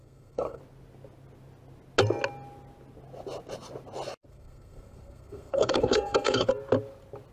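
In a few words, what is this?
air rifle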